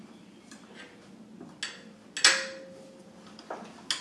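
Steel pry bar and tools clinking and knocking against the metal of the engine bay, with one sharp clank about two and a half seconds in that rings briefly on a single note.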